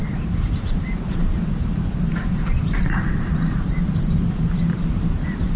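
Low, steady rumble with a few faint, short chirping calls scattered through it and a single sharp knock about three seconds in.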